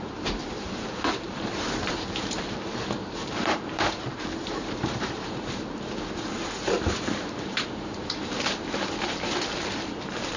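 Clear plastic packing and cardboard box rustling and crinkling as hands rummage inside the box, with a few sharp snaps: one about a second in and two close together about three and a half seconds in.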